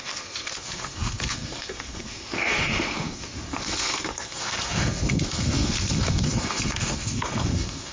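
Handling noise from a running camera carried through a rock crevice: its microphone knocks, clicks and rubs, with a stretch of low rumbling rubbing between about five and seven seconds. A short, fuzzy, breathy sound about three seconds in.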